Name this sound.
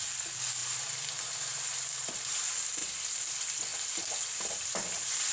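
frying meat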